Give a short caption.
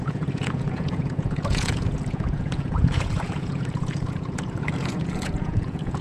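Motor of an outrigger fishing boat running steadily with a low, even hum, and a few sharp knocks against the hull.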